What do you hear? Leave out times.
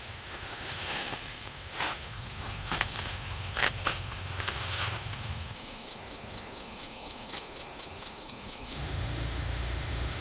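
Insects, crickets or cicadas, chirping and trilling in a high, evenly pulsing chorus.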